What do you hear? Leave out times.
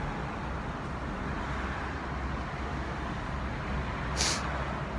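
Street traffic noise: a steady low rumble of road vehicles.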